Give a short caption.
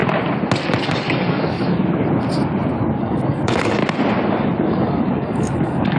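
Aerial fireworks shells bursting: a run of sharp bangs over a steady background of noise.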